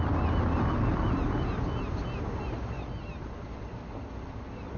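Outdoor ambience: a broad rushing noise that swells in the first couple of seconds and then fades, with a run of short, high chirps during the first half.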